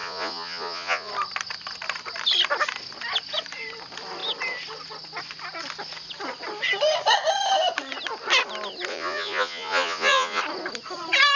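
A flock of young chickens clucking and calling while they feed, with many quick taps of beaks pecking at a plastic feed trough. There is one longer call about seven seconds in.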